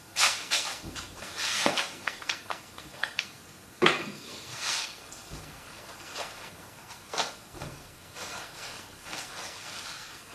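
Handling noises at a workbench: paper towel rustling as it is pulled off a roll and torn, among irregular knocks and clicks of things being picked up and set down, the sharpest about four seconds in.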